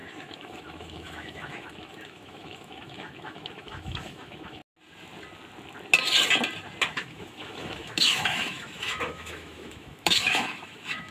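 Taro stolons frying in oil in a pan with a steady sizzle, then a metal spatula scraping and tossing them: three loud scrapes about two seconds apart in the second half, with lighter ones between.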